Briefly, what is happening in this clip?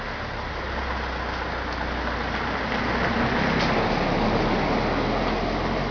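Street traffic.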